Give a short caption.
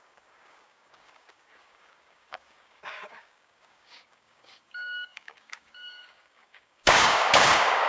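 A shot timer's beeps.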